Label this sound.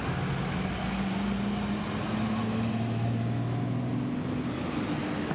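car engine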